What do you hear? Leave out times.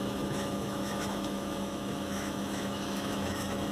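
Steady low electrical mains hum, with a few faint strokes of a marker drawing on paper.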